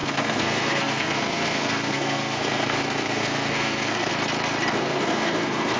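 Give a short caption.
1990 Sears Craftsman lawn tractor's 12 hp Briggs & Stratton Industrial/Commercial single-cylinder engine running steadily through an MTD-style muffler as the tractor drives along, its pitch and loudness holding constant.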